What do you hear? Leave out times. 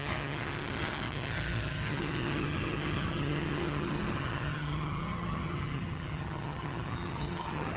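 City side-street traffic.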